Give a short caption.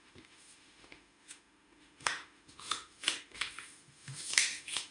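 A sheet of origami paper being folded by hand and its creases pressed flat.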